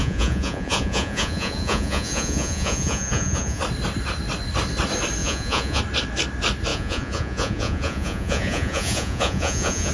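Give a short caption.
A steam-hauled passenger train heard from aboard one of its coaches: a steady rolling rumble and hiss.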